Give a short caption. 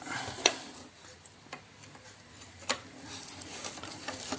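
Hand tools clicking and knocking against a clear plastic jar as the nuts holding its metal heater plates are tightened. The clicks are scattered and irregular.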